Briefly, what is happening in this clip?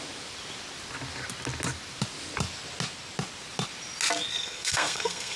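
Wood being chopped or struck with a tool.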